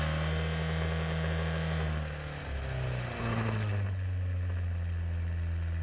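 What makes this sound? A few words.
fire pump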